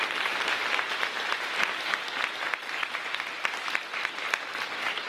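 Audience applauding, many hands clapping at once, slowly dying down.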